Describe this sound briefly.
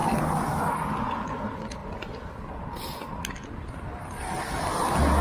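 Cars passing close by on a damp road, three in turn, each a swell of tyre and engine noise that rises and fades away; the last carries a deeper rumble. Small clicks and rattles from the bicycle are heard between them.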